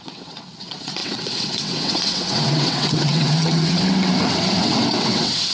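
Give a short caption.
Suzuki Sidekick's engine pulling under load as the 4x4 climbs a steep slope, its tyres churning and crackling through dry leaves.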